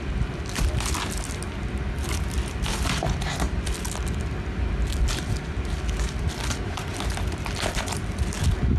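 Bubble-wrap packaging crinkling as it is handled, in irregular sharp crackles.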